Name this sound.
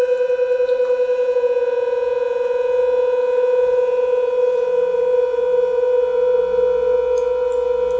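sine tone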